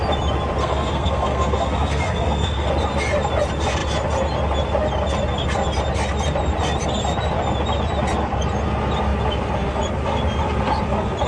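Crawler bulldozer at work: its diesel engine runs steadily while the steel tracks clank and rattle with frequent short knocks.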